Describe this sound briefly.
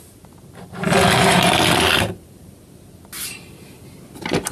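Plastic clicks, knocks and rattles of a Transformers Siege Ultra Magnus action figure being handled and transformed, as its parts are moved and snapped into place; the clicks come irregularly, in clusters.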